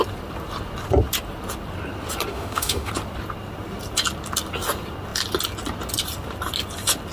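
Close-miked eating of crispy fried chicken and rice: scattered crunchy bites, mouth clicks and smacks, with one louder thump about a second in.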